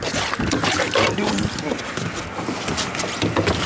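Outdoor ambience aboard a small fishing boat: a steady wind-and-water hiss with scattered light clicks and knocks, and a brief faint voice about a second in.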